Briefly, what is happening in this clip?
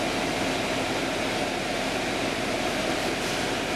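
Steady drone inside a 2011 Orion VII diesel-electric hybrid transit bus standing at a stop, with its drivetrain and ventilation running.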